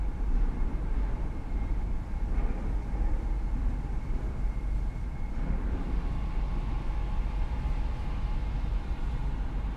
Berlin Bürknerstr., backyard window - winter morning in a Berlin backyard
(Raspberry PI, ZeroCodec, Primo EM172)